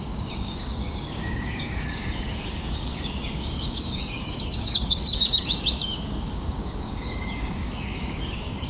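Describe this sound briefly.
Birdsong: small birds chirping and warbling.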